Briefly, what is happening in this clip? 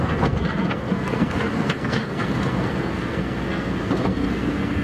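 Kobelco SK200 hydraulic excavator's diesel engine running steadily under load as the machine digs wet sand and gravel from a riverbed.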